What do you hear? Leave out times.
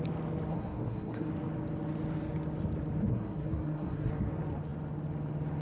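A steady low motor hum, holding one pitch, with a few faint clicks over it.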